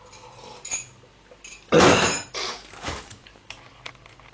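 Objects being handled and knocked about on a kitchen counter: one loud scraping clatter about two seconds in, then a few lighter knocks and clicks.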